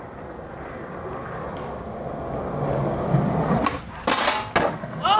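Skateboard wheels rolling on concrete, growing louder as the board approaches. About three and a half seconds in there is a sharp pop of the tail, then a loud clack and a short grind of the board on a metal handrail, and the landing snap a moment later. Near the end, several people start yelling.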